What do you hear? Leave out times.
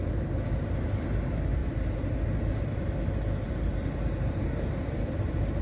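Steady, unbroken low engine rumble with a faint constant hum above it.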